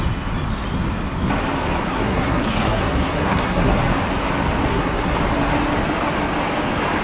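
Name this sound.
riding noise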